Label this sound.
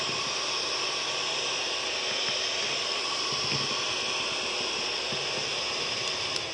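hand mixer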